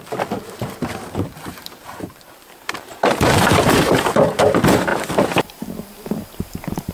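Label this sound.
water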